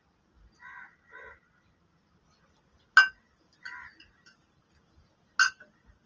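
Two sharp clicks of knitting needles knocking together, about two and a half seconds apart, over faint short calls of a bird, three of them.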